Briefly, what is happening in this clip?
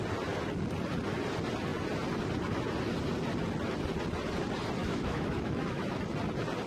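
Steady loud rush of wind buffeting the microphone mixed with the spray and churned water of a Yamaha WaveRunner's jet wake while the personal watercraft runs at speed.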